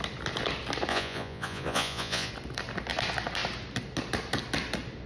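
Plastic pouch of powdered hair lightener crinkling as it is squeezed and tipped to pour into a plastic mixing bowl: a steady run of irregular small crackles and ticks.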